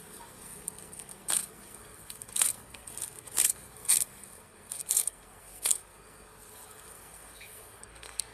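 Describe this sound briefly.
Dry, fibrous palm leaf sheaths being torn away by hand at the tree's crown: irregular crackling and sharp snaps of brittle fibre breaking, a dozen or more scattered through, over a steady low rumble.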